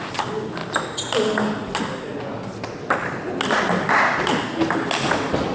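Table tennis ball clicking off the paddles and the table in a rally, several sharp clicks a second at an uneven beat.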